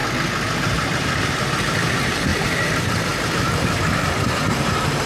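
Engine of a Chevrolet full-size van idling as the van rolls slowly past close by.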